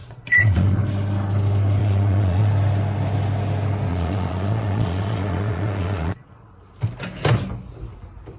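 Microwave oven door shut with a click, a short beep, then the oven running with a steady hum as it heats a bowl of milk. The hum cuts off suddenly about six seconds in, followed by a couple of sharp clicks of the door being opened.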